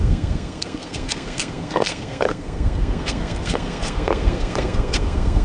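Wind rumbling on the microphone, with irregular sharp clicks and taps scattered through it.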